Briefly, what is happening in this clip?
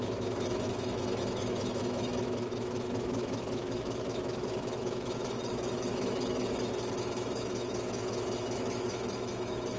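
Metal lathe running steadily with a hum and a fast, even ticking, turning a Stihl MS 500i chainsaw cylinder during a slow final cut lubricated with WD-40 to leave a smooth gasket surface.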